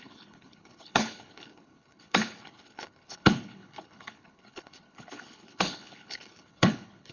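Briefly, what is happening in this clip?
Axe chopping into the trunk of a sago palm being felled.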